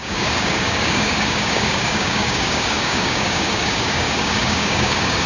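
Steady rush of water falling into a rocky garden pond, an even hiss with a low rumble underneath.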